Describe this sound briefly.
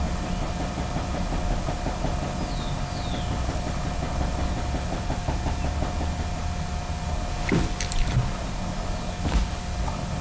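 Steady low background rumble and hum with a faint constant whine.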